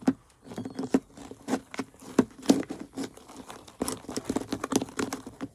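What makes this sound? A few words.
slime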